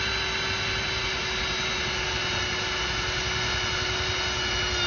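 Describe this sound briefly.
Boshun 1065BL cordless drill driving wood screws into a timber beam.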